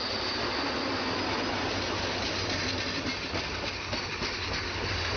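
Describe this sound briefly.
A diesel railcar rolls past at close range, its wheels clattering over the rail joints.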